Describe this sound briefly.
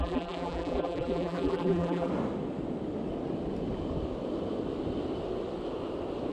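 Ocean surf breaking and washing up a sandy beach, rising in surges, with wind buffeting the microphone.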